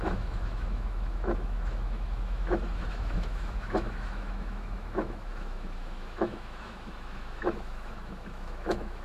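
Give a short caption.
Windshield wipers sweeping at a steady pace.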